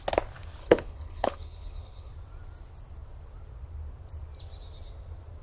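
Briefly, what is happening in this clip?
Small forest birds chirping and calling on and off over a low steady rumble.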